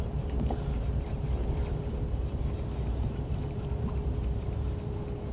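Boat engine idling with a steady low rumble and a constant hum, with wind buffeting the microphone.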